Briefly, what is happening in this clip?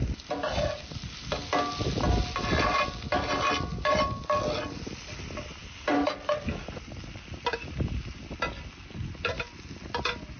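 Food sizzling in oil in a hot cast iron pan while it is stirred and scraped with a spoon and a wooden spatula, with frequent knocks and scrapes of the utensils against the pan.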